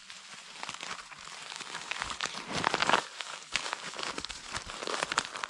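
Swamp paperbark (Melaleuca rhaphiophylla) bark being folded and pressed by hand into a wrapping, its papery layers crinkling and crackling in quick irregular clicks, loudest about halfway through.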